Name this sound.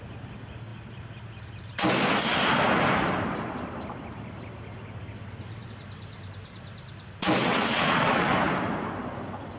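rifle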